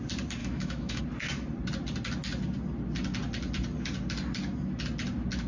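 Mechanical keyboard with Cherry MX Brown tactile switches being typed on, a quick, irregular run of key clacks, several a second, with one louder keystroke about one and a half seconds in.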